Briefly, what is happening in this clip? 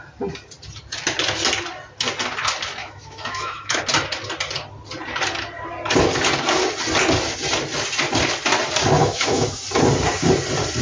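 Bread and sucuk being handled on an electric toast press, with small knocks and clicks.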